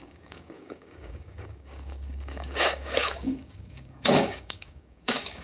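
Crumpled packing tissue paper crinkling and rustling as it is pulled out of the inside of a new knit sneaker, with two short louder crackles near the end.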